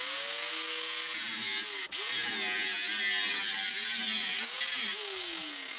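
A power tool motor starts abruptly and runs loudly with a strong hiss. Its pitch dips and recovers several times, with a brief drop about two seconds in.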